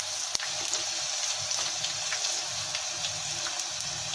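Chana dal, dried red chillies and garlic frying in hot oil in a clay pot: a steady sizzle with a few sharp crackles, the loudest about half a second in.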